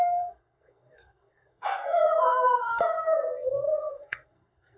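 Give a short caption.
A dog whining in two long, high-pitched, wavering howls.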